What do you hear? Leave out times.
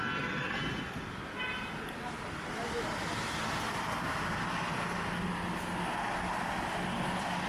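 Busy city street ambience.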